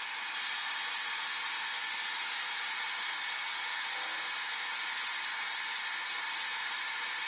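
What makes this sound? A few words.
lathe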